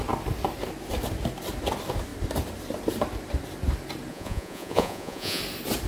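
Light handling noise of watches in plastic bags: scattered small clicks and taps, a short crinkle of plastic about five and a half seconds in, and a few soft low thumps near the end.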